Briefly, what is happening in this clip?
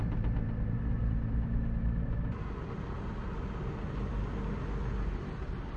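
JCB Fastrac 1125 tractor engine idling just after a cold start, with a horrible beat while the air brakes build pressure. It keeps idling steadily through a few cuts in the recording.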